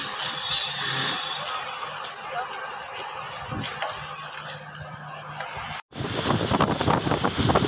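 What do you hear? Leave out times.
Passenger train running, heard from an open coach doorway: low rumble of the wheels on the track with a steady low hum.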